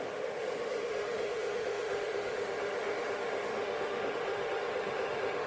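Model railway layout's sound system playing a steady engine-like rumble with a fast, even flutter.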